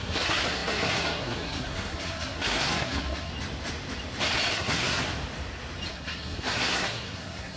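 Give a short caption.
Freight train of double-stack container cars and an autorack rolling past.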